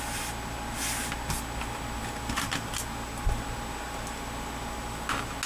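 Light clicks and taps of a screwdriver working screws out of a laptop's plastic bottom case: a few around the middle, a soft thump, and a quick cluster near the end, over a steady low hum.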